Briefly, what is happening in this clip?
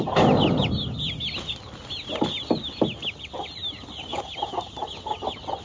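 Chicks peeping continuously with quick, high cheeps.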